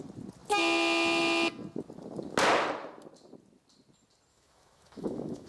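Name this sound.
pistol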